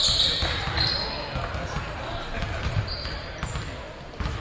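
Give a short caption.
Several basketballs bouncing on a hardwood gym floor in an overlapping, uneven patter, under steady chatter from players and crowd in an echoing gym. Short high squeaks come now and then.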